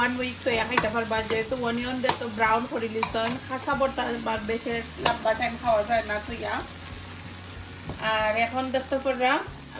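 Long metal spoon scraping and knocking around a non-stick frying pan while stirring sliced onions frying with a sizzle, in repeated strokes that ease off briefly about three quarters of the way through.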